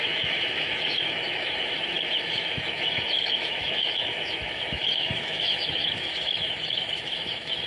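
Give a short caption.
Freight cars rolling past on the rails with a steady rush and a high wheel screech.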